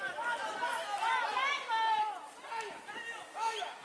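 Several voices shouting and calling over one another during football play: players and onlookers calling out as the ball is dribbled up the touchline.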